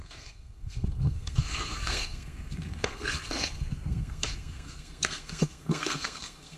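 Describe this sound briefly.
Metal spatula stirring rice in a large aluminium pot, scraping and clinking against the pot at irregular intervals, with the grains rustling as they are roasted in ghee.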